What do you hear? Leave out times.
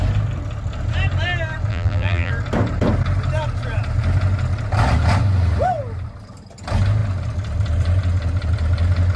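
The engine of a circa-1982 dump truck idling with a steady low rumble.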